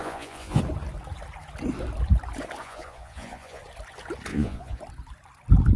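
A shallow creek trickling softly over rocks, with a few low thuds, the loudest one near the end.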